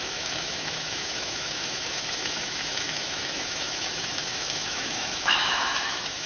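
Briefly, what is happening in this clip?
A pot of yukgaejang boiling steadily, with a constant bubbling, sizzling hiss.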